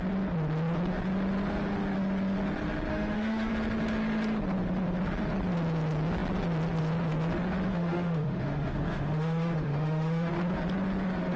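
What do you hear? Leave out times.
A banger racing car's engine, heard from inside its stripped-out cabin while racing round the track, very loud. Its revs keep rising and falling as the driver lifts and accelerates through the corners.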